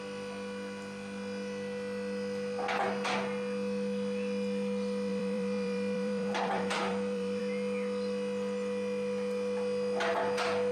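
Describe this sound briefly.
Four-post car lift raising a car.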